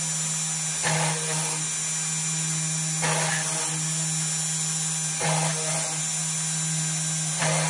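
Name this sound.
CNC machine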